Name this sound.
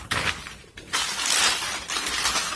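plastic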